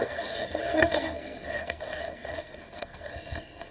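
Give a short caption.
Handling noise from the camera being set in place and adjusted.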